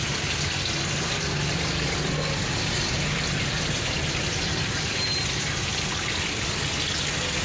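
Water trickling and splashing steadily from a rockery water feature into a fish pond.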